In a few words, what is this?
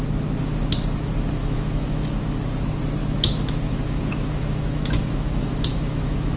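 computer mouse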